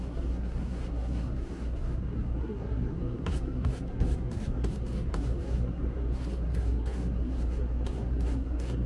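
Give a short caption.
Paintbrush strokes on a plywood box, scratchy swishes of the bristles that come in runs, over a steady low hum.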